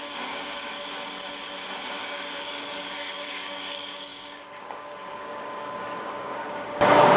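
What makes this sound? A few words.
lathe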